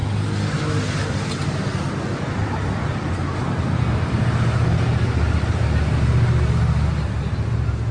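Street traffic: a steady low rumble of vehicle engines, growing a little louder about halfway through.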